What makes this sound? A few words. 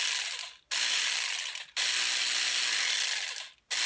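cordless ratchet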